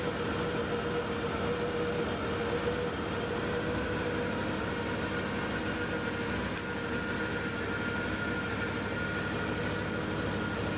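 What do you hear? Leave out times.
Can-Am Outlander 1000 ATV's V-twin engine idling steadily, with a steady whine over the low rumble.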